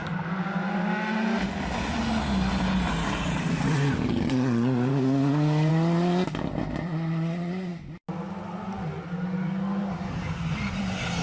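Rally car engines at full throttle: a car accelerates away, its revs climbing and dropping with each gear change. After a sudden brief break about eight seconds in, the next rally car is heard coming up the stage, its engine rising again.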